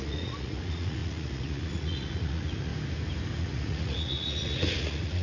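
Steady low rumble of an approaching Hitachi diesel-electric locomotive, number 4514, with its train. A few faint high chirps, and a brief hiss about five seconds in.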